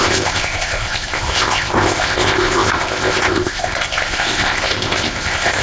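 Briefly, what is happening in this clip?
Rain with water trickling and dripping: many sharp, irregular drop strikes over a steady hiss.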